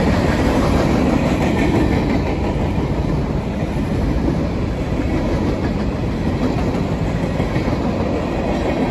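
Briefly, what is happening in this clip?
Freight train cars rolling past close by: the steady noise of steel wheels running on the rails.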